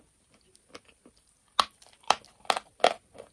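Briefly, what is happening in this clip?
Chalk being bitten and chewed close to a clip-on microphone: sharp, irregular crunching and crackling as the pieces are ground between the teeth, with short pauses.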